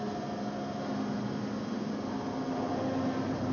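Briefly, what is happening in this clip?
Dörries Scharmann CNC floor-type boring and milling machine running under power: a steady hum and whine from its drives, the pitch stepping several times as it moves.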